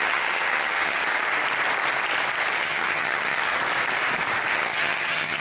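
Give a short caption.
Audience applauding, a dense and steady clapping at full strength throughout.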